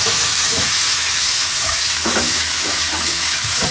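Potato sticks sizzling as they fry in oil in a nonstick frying pan, with the pan shaken and the potatoes tossed.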